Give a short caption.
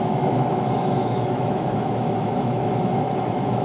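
Weber pellet grill's fan running with the lid open: a steady hum with a few fixed tones that does not change.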